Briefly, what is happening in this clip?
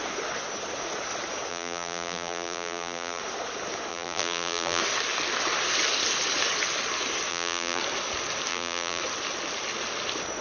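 Stream water running steadily over rocks, with a thin steady high tone above it.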